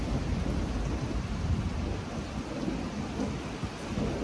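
Steady rain falling on an open-air pool and its paved deck, an even hiss, with a low, unsettled rumble underneath.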